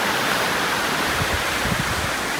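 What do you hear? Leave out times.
River rapids rushing: a steady whitewater roar of fast water over rocks.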